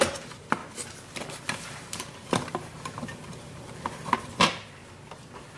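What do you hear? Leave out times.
Plastic alarm keypad housing knocking and clicking against its wall-mounted back plate as it is hooked on at the top and fitted: a scatter of sharp taps.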